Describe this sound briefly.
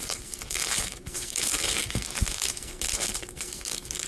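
Foil wrappers of 2016 Platinum baseball card packs being torn open and crinkled by hand: a continuous, irregular crackling and rustling of stiff foil.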